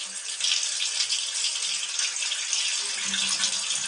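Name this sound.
faucet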